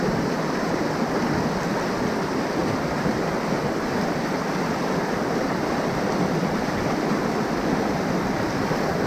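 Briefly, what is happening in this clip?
River water flowing steadily over its bed, a continuous even rush with no breaks.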